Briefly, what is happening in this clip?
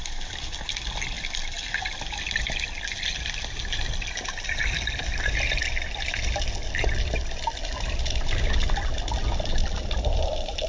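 Underwater water noise: water rushing and bubbling past the camera with a deep rumble, and scattered small clicks.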